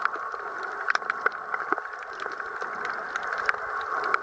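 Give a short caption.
Underwater sound picked up by a submerged camera: a steady, muffled hiss scattered with many small crackles and clicks.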